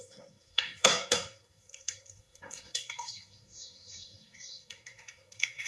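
Two eggs being cracked and opened over a bowl of milk: small scattered clicks and cracks of eggshell. The loudest cracks come about half a second in, and another egg is cracked near the end.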